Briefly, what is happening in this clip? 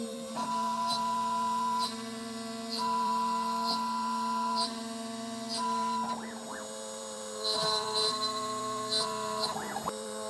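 Home-built CNC router at work on an aluminium plate.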